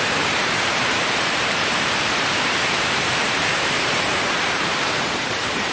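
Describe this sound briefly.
Homemade RC turbofan (TF200-1 prototype) running.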